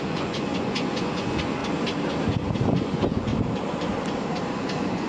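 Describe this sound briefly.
Steady, distant rumble of a Bombardier Dash 8 Q400 turboprop's engines as it rolls along the runway, with scattered light clicks.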